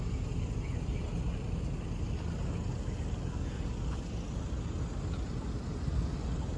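Street ambience: a steady low rumble of traffic.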